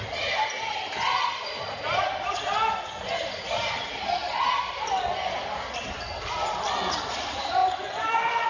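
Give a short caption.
Basketball dribbling and bouncing on a hardwood gym floor during live play, with crowd and player voices calling out in an echoing gym.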